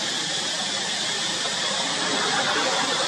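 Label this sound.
ambient noise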